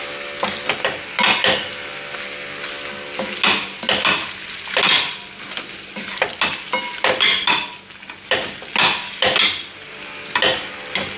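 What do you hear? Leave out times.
A utensil knocking and scraping against a stone-coated frying pan as penne is stirred in its sauce, with a low sizzle of the hot pan underneath.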